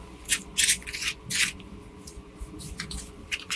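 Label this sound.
dog brush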